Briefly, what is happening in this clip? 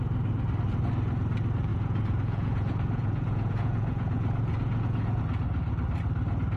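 Kubota RT-120 Plus single-cylinder diesel engine of a two-wheel tractor running steadily as it pulls a loaded trailer along a rough track, with frequent light rattles and clicks.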